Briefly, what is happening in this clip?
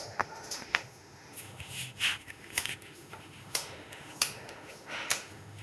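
Small kitchen knife slicing through an onion held in the hand, a string of irregular crisp cuts.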